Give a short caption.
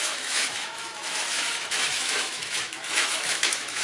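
Plastic bag rustling and crinkling in uneven bursts as a heavy car amplifier is slid out of it.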